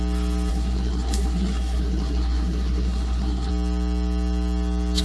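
Steady electrical mains hum, a low buzz with a stack of overtones that does not change. Two faint ticks sound over it, about a second in and near the end.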